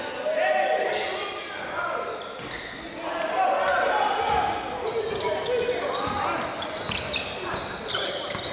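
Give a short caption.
A basketball bouncing on a hardwood gym floor during play, with players' and spectators' voices ringing through a large hall.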